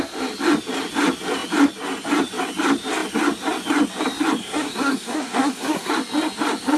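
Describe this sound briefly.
Wooden-framed bow saw cutting a pine block by hand.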